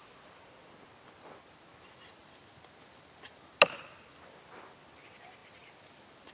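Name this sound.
tomahawk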